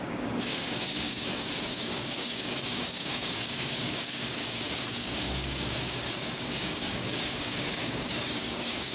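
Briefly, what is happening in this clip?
Sandpaper rubbed by hand on a wall in quick back-and-forth strokes, a dry scratchy hiss.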